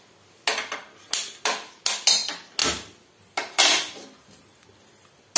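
Metal cookware clanking and knocking on a gas stove: about ten sharp, irregularly spaced knocks, with the loudest near the end.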